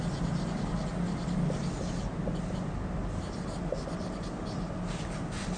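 Marker pen writing on a whiteboard: faint scratching strokes with small ticks as letters are formed, over a steady low room hum.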